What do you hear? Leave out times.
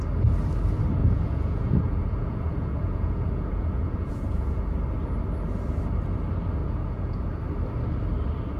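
Steady low rumble inside a car idling at a standstill, with a few scattered short clicks and knocks.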